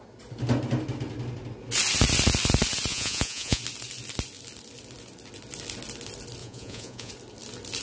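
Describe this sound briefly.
Dosa batter sizzling on a hot iron tawa.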